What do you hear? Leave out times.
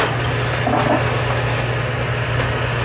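Dishes and kitchen utensils clinking and knocking now and then.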